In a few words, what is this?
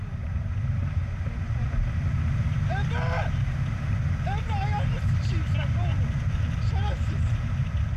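wind noise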